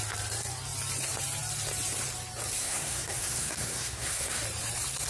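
Footsteps through tall dry grass: stems swish and crackle against the legs with each stride, about once a second, with scattered sharp snaps of dry stalks.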